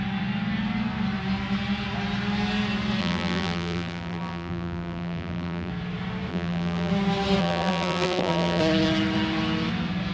Unnamed Road, Derby, UK - British Motorcycle Grand Prix 2004 ... 125 free practice ...
British Motorcycle Grand Prix 2004 ... 125 free practice ... one point stereo mic to minidisk ... date correct ... time optional ...